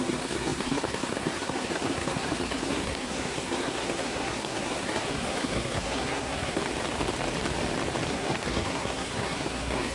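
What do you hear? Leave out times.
Heavy rain falling steadily and splashing on surfaces, an even hiss without a break.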